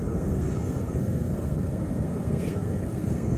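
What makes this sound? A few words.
propane burner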